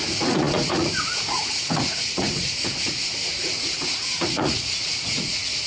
Soundscapes > Nature
18/07/2025 - Villa Borghese, Rome Morning on a row boat on a pond located in Villa Borghese] Zoom H2N